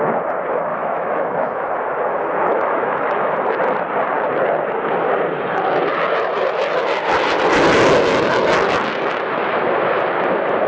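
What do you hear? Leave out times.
Boeing F/A-18F Super Hornet jet fighter roaring through a display flight with its twin turbofans.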